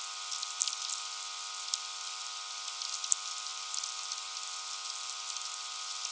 Just after the sunset. The sky is still red, the winter is here or there, I stand with VLF receiver and listen to sferics, tweeks...